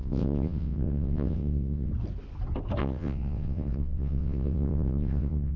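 Wind buffeting the microphone on a small open boat, a steady low rumble, with scattered clicks and knocks of handling the catch and landing net while a rockfish is unhooked with pliers.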